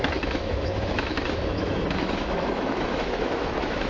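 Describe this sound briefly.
A diesel freight train passing at a level crossing.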